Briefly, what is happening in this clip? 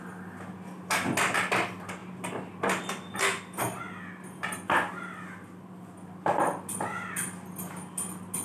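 A long-handled broom sweeps along a ceiling in irregular brushing scrapes, with knocks from the broom against the ceiling and walls.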